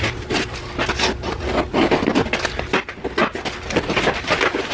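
A cardboard shipping box being opened by hand: irregular scrapes, taps and rustles as the packing tape is cut with a small cutter and the cardboard flaps are pulled open.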